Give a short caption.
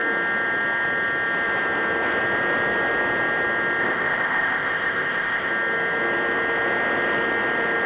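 Radio-controlled airplane's motor and propeller heard through the camera mounted on the plane.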